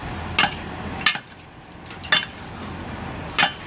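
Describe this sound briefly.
Metal tongs and a spoon clinking against a stainless steel bowl while shrimp, lemon slices and chillies are tossed in their sauce: many sharp, irregular metal clicks over a soft wet stirring noise.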